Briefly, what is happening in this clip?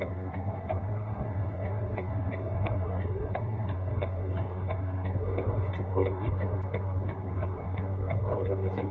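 Truck engine droning steadily with road noise, heard from inside the cab while driving at speed.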